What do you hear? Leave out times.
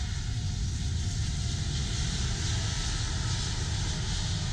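Jet airliner's engines running at high power as it rolls down the runway: a steady roar with deep rumble.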